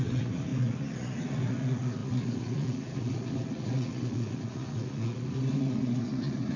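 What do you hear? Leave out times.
Ford Mustang's 302 V8 engine idling steadily.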